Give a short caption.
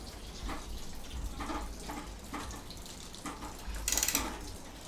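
Light clinks and knocks of hard objects being handled, scattered irregularly over a low steady hum.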